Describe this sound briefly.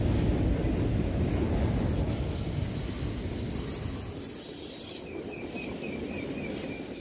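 Freight cars of a long mixed manifest train rolling past on a curve: a steady rumble of steel wheels on rail, with thin, high-pitched wheel-flange squeals coming and going.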